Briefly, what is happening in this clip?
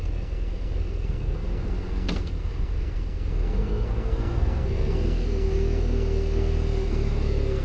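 BMW F 700 GS parallel-twin engine running at low speed in traffic, over a constant low rumble.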